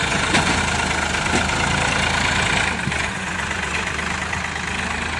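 Sonalika DI 750 tractor's diesel engine running steadily under load as it hauls a trolley heaped with soil, its sound easing off a little about halfway through as it moves away.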